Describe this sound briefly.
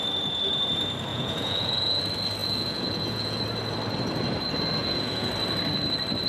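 Kirovets K-700-series articulated tractor's turbocharged diesel engine working hard, with a loud, high-pitched turbo whistle over the engine's rumble.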